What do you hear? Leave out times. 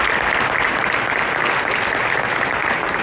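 Large audience applauding steadily, with a few faint shouts among the clapping.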